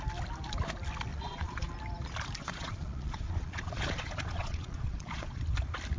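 Hands sloshing and splashing in shallow muddy paddy water while groping for fish, with many small irregular splashes and drips over a faint low rumble.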